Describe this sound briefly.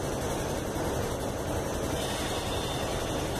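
CPTM Série 1700 electric multiple unit departing, with a steady rumble of wheels on rails.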